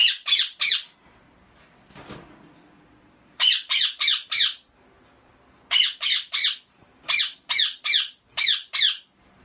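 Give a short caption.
Indian ringneck parakeet screeching: six quick runs of three to five harsh, high-pitched calls, separated by short pauses.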